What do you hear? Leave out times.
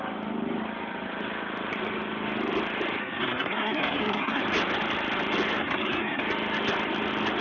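John Deere LX176 lawn tractor's 14 hp OHV engine running steadily under load while its front snowthrower runs.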